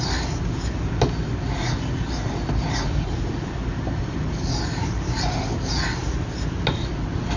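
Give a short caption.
Steel knife blade stroked back and forth on the soaked 4000-grit side of a Bernal Cutlery Takarazukushi water stone: faint, repeated short scraping strokes, with a few light clicks.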